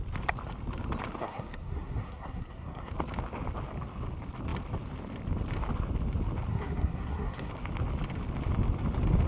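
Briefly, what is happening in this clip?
Mountain bike descending a dirt singletrack at speed: wind rumbling on the action camera's microphone, tyres rolling over dirt, and the Santa Cruz Bronson's frame, chain and suspension rattling in scattered sharp clicks.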